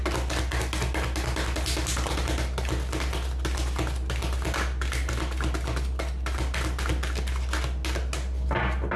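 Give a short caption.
A deck of tarot cards being shuffled by hand: a fast, dense run of soft card clicks and flicks.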